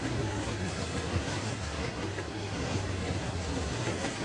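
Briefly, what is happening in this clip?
Freight train of loaded steel coil cars rolling past close by: a steady rumble of steel wheels with a continuous clickety-clack over the rail joints.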